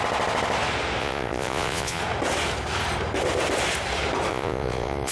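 About a second of rapid full-auto machine-gun fire, roughly a dozen rounds a second, then a string of heavy single shots at uneven spacing from a Barrett M82 .50-caliber semi-automatic rifle fired in quick succession.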